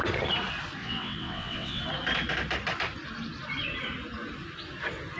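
Small birds chirping in short calls, with a sharp click about half a second in and a quick run of about six clicks near the middle.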